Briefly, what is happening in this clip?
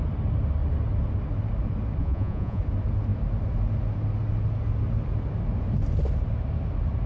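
Steady road and engine noise of a car cruising on a freeway, heard from inside the cabin, a continuous low rumble.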